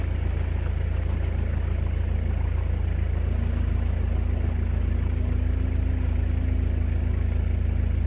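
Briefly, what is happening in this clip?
A vehicle's engine running under way on a rough dirt road, heard from inside the vehicle.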